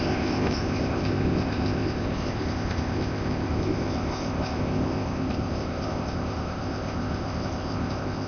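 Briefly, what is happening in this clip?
Heavy-haulage truck's diesel engine running at a steady, even speed, moving slowly while hauling a long multi-axle trailer.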